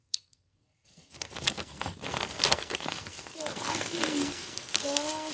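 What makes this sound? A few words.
bag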